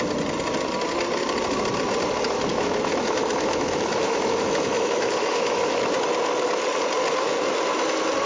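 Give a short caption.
Razor E300 electric scooter's motor, run on 48 volts through a 500-watt controller, whining under acceleration.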